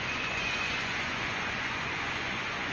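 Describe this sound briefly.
Steady rushing hiss of muddy storm runoff flowing across a road.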